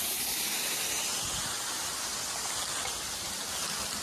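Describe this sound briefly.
Small waterfall splashing into a rock pool.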